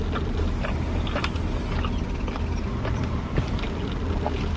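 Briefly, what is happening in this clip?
A person chewing food, small scattered mouth clicks, over a steady low hum inside a car.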